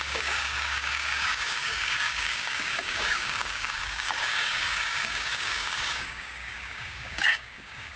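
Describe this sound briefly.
Marinated chicken pieces sizzling loudly in hot mustard oil in a steel frying pan, stirred with a metal spatula.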